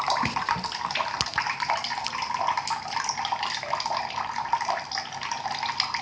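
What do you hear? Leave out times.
Water trickling from a bathroom tap into the sink basin, with fine splashing ticks in the stream.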